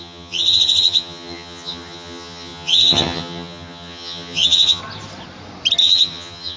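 European goldfinch calling in five short bursts of rapid, evenly spaced high twittering notes, each burst under a second. A brief rush of noise comes with the third burst, about two and a half seconds in.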